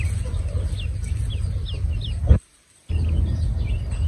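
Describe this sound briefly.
Newly hatched Pekin ducklings peeping.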